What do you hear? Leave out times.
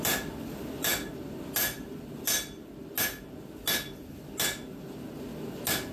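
Blacksmith's hand hammer striking red-hot steel on an anvil, forging a black-powder rifle barrel into a pipe tomahawk.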